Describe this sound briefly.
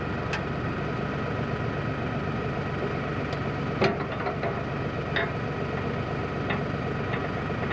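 LS compact tractor's diesel engine idling steadily.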